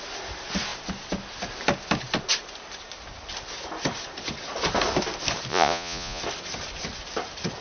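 A paintbrush scrubbing paint onto rough wooden boards: a run of short, irregular brushing strokes.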